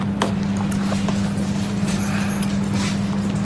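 A few soft clicks of spoons against dessert bowls while eating banana pudding, over a steady low hum.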